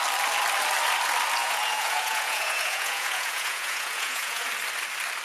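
Theatre audience applauding, a dense, loud clapping that swells up just before and slowly tapers off toward the end.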